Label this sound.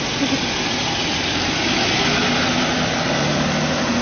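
car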